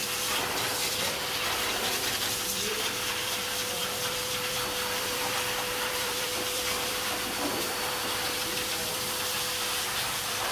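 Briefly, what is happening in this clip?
Pet grooming blower dryer running steadily, blowing air through its hose onto a wet dog's coat after a bath: a continuous rush of air with a constant mid-pitched whine.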